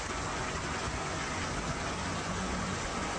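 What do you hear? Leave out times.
Sulphur spring water gushing up among rocks and churning into a pool: a steady, unbroken rushing.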